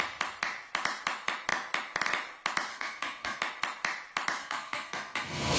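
A steady run of sharp ticking clicks, about four a second, with a quick flurry of them about two seconds in.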